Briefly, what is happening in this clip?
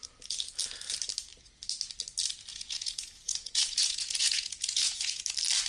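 Hockey card pack wrapper being torn open and crinkled by hand.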